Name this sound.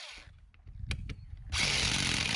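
impact wrench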